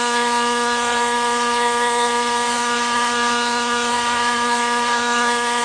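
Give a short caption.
Stationary thickness planer running with a steady whine.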